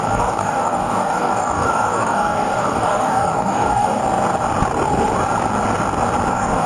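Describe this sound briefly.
Motorcycle engine running steadily at road speed under heavy wind rush, heard from on board the bike; its pitch rises and falls slightly as the speed changes.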